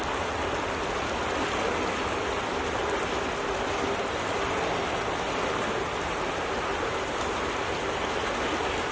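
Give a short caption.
Fast-flowing river current swirling in eddies, a steady, even rushing of moving water.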